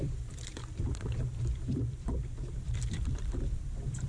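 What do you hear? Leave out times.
Water lapping and slapping against a bass boat's hull, with a low, uneven rumble of wind on the microphone and many small knocks and splashes scattered through.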